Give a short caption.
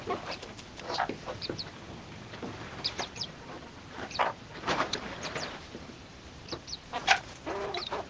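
Chickens clucking off and on, with many short high chirps scattered through and a few fuller calls.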